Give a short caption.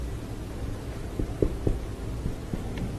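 Marker pen writing capital letters on a whiteboard: a string of soft, irregular low taps as the strokes land, over a steady low hum.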